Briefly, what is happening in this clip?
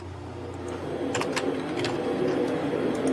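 Computer keyboard keystrokes.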